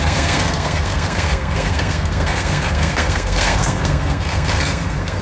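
Steady noise from the lit gas stove burner under the noodle pot, with a few light rustles and clicks as seasoning is tipped from a plastic packet into the pot, the loudest about two and a half to three and a half seconds in.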